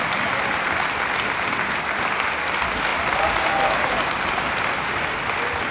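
Concert audience applauding steadily after an orchestral performance.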